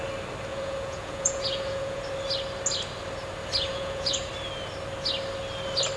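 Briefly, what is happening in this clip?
Small bird chirping.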